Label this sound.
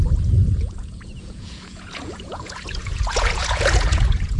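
water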